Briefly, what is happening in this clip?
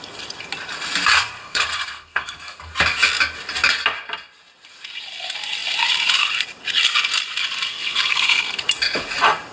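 Lawnmower recoil (rewind) starter being worked in a metal pan of solvent to clean out a slow-to-retract spring: scattered clinks and knocks of the starter housing against the pan.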